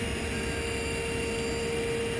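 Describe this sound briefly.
Radio-controlled ekranoplan model's motors and propellers running with a steady whine.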